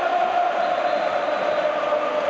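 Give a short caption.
Large stadium crowd of football supporters singing a chant together, loud and steady without a break.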